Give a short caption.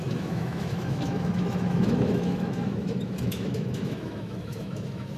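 Ride in an open e-rickshaw over a rough, broken road: a steady low rumble of tyres and road with frequent rattles and knocks from the metal frame.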